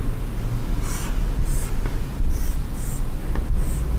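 Marker pen drawing on a whiteboard: a series of short, faint scratchy strokes as a hexagonal ring is sketched.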